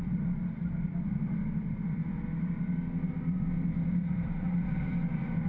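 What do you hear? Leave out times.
BMW 335xi's twin-turbo straight-six running hard at track pace, heard from inside the cabin over tyre and wind noise.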